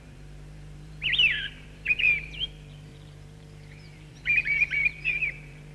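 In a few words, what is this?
bird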